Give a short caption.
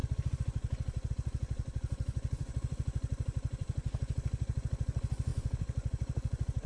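Royal Enfield Classic 350's single-cylinder engine running at low revs as the bike is ridden slowly along a rocky track, with a slow, even beat of firing pulses.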